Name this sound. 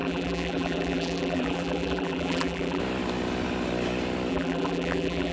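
chainsaw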